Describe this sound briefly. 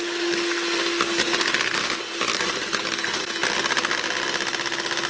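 Electric hand mixer running at one steady speed, a constant motor hum and whir as its beaters churn a thick cake batter.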